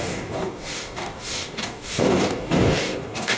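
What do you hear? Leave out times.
Handling noise on a cutting table as a cut paper-pattern panel and tools are moved about: irregular knocks and thumps, about six sharper ones, with rustling between.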